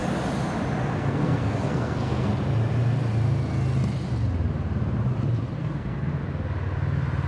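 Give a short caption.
Road traffic going by, with a steady noise of engines and tyres.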